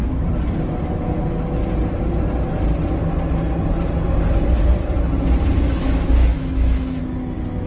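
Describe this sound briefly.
Inside a VDL SB200 single-deck bus under way: the diesel engine and drivetrain run steadily.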